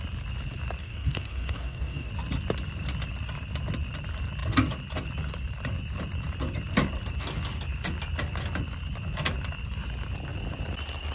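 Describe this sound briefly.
Firewood crackling with sharp, scattered pops in a small wood-burning camp stove, over rain pattering on a plastic-wrap shelter.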